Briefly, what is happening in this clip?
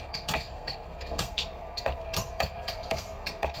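Irregular metal clinks and taps as steel padlock parts are handled and fitted together by hand, some ringing briefly.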